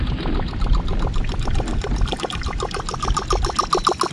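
Handmade musky topwater tail bait retrieved across the surface: its spinning tail blade churns and splashes the water in a rapid, even run of clicks, about ten a second. It grows louder past the halfway point as the bait comes closer.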